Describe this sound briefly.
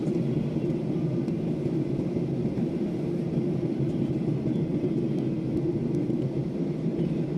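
Steady low rumble of jet engines and airflow inside an airliner cabin in flight.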